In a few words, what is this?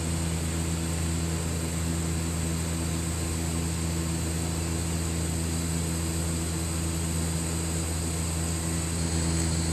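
TIG welder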